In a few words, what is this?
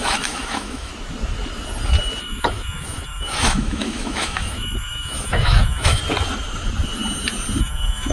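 cicada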